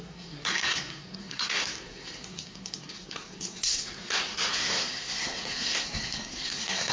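Black plastic bubble-wrap packaging being torn and pulled off by hand, crackling and crinkling in irregular bursts.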